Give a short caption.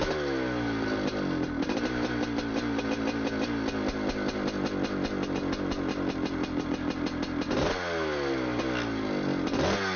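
Maico 490 two-stroke single-cylinder motocross engine running and being revved in repeated sharp throttle blips, each rev falling away again.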